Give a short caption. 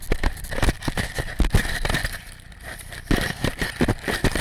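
A dog chewing on a video camera with its mouth around it: a loud, dense crackling and clattering of teeth and jaws working on the camera body right at the microphone, with brief lulls. A thin steady whine sounds underneath.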